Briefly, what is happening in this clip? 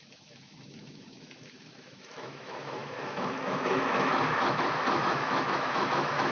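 Train crossing a steel girder bridge.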